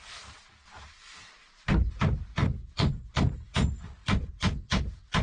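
A hammer striking wooden bed planks in a steady run of about ten blows, nearly three a second, starting about two seconds in.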